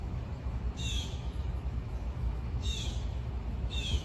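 A bird calling three times, each a short high call that falls in pitch: about a second in, at about three seconds, and near the end. A steady low rumble lies underneath.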